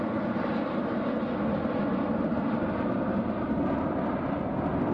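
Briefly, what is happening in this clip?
Airbus A330-300 airliner's twin Rolls-Royce Trent 700 engines at takeoff power as the jet climbs out overhead.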